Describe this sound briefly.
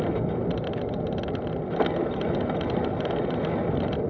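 Steady rumble of tyres rolling on tarmac mixed with wind on the microphone while travelling along a road.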